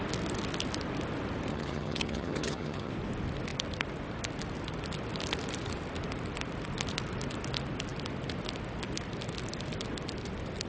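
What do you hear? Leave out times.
Sleet and freezing rain pattering on glass: a steady rush full of scattered sharp ticks as ice pellets and drops strike.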